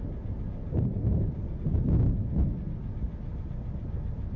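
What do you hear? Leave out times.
Thunderstorm.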